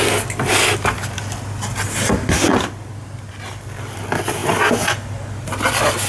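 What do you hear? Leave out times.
Cardboard delivery box being opened by hand: flaps pulled back and cardboard scraping and rustling, with irregular knocks and crinkles.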